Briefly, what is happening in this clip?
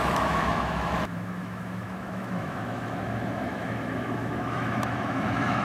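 Steady rumble of engines with low droning tones and a few sliding pitches.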